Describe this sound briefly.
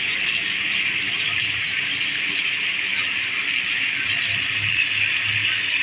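Gulab jamuns sizzling and bubbling in hot liquid in a non-stick pan.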